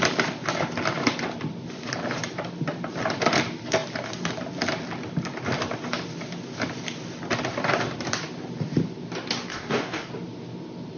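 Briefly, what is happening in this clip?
Groceries being unpacked: paper grocery bags rustling and crinkling.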